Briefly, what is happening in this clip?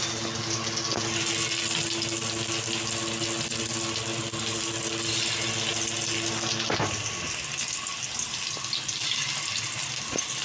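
Batter-coated pointed gourd pieces sizzling in oil on a hot iron tawa, a steady crackling hiss.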